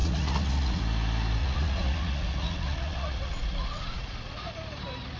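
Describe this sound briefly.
A John Deere tractor's diesel engine labours steadily under load while pulling a soil-laden trailer up a dirt ramp.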